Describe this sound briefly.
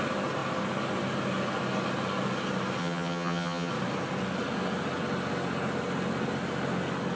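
Nissan TD42 4.2-litre inline-six diesel, turbocharged with a straight-through 3-inch exhaust, pulling hard under load up a hill, heard from inside the cab.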